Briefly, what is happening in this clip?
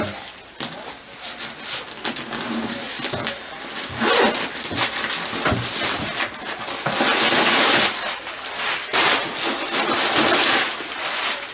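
Rustling and crinkling of wrapping and stuffing being pulled off and out of a new handbag.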